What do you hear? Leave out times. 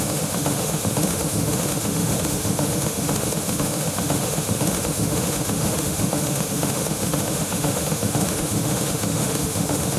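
Surface noise of an Edison Kinetophone phonograph cylinder recording, a steady scratchy hiss and crackle with no speech.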